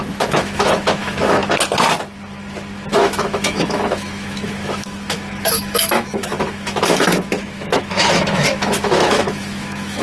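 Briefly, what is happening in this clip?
Workshop handling noises.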